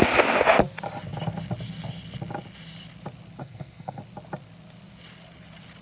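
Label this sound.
handling noise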